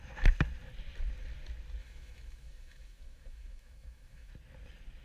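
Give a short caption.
Snowboard sliding and scraping over choppy, tracked-out snow, with wind buffeting the action camera's microphone and sharp knocks as the board hits bumps.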